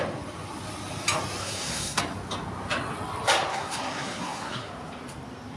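About eight sharp metallic clinks and knocks, the loudest at the very start and about three seconds in, as a ratchet wheel strap and its steel wheel chock are handled on the perforated steel deck of a car-carrier trailer. A low steady hum runs underneath.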